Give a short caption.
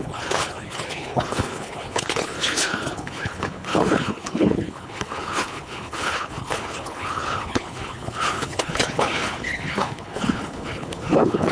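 Small urethane freeskate wheels rolling over a concrete court, with scattered irregular clicks and knocks.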